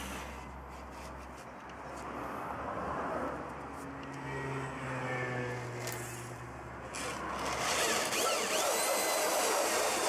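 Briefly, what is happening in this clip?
Heavy electric drill driving a cone-shaped pole-pointing head, its motor whining steadily under load while the blades shave a round wooden post to a point. The pitch wavers as the cut bites. Mixed, quieter noise comes first.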